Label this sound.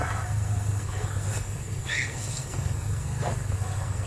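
rooster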